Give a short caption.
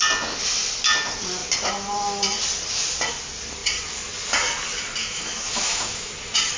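Shredded chicken sizzling in a frying pan while a spatula stirs it, with repeated sharp scrapes and clicks of the spatula against the pan over a steady sizzle.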